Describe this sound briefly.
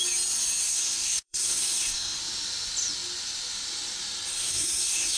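Small electric flour mixer running while flour is poured in: its paddles churn the flour in a stainless-steel hopper, a steady harsh scraping hiss.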